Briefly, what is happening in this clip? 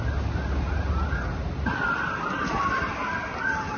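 Police car sirens.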